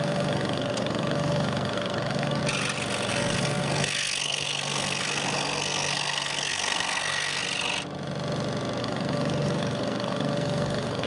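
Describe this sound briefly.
Scroll saw running, its fine blade cutting through a walnut shell.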